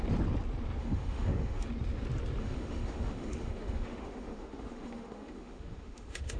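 Wind buffeting the microphone over the rumble of a mountain bike's tyres rolling on a dirt trail, growing quieter over the second half, with a few sharp clicks near the end.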